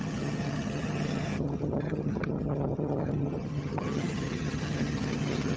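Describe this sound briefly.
Honda Dio scooter riding along, its engine running steadily under a rush of wind and road noise.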